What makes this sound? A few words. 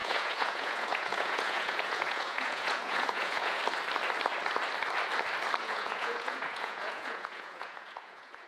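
audience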